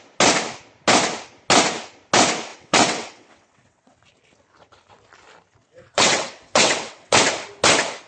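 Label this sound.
pistol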